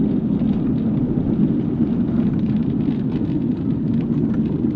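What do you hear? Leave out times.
A miniature railway train running on its track: a steady rumble that holds its level throughout, with faint clicks.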